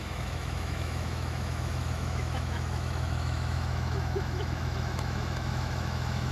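New Holland Ghazi 65 hp tractor's diesel engine running steadily under load as it pulls a laser land leveller, a constant low hum that does not change.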